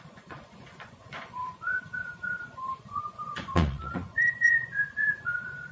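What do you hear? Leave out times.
A person whistling a tune.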